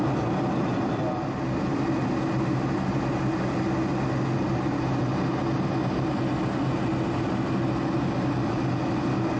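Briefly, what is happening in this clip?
Steady cabin noise of a Boeing 747-400 in flight, heard from a seat beside the wing: the even drone of its GE CF6-80C2 turbofans mixed with the rush of airflow over the fuselage, with a low hum underneath.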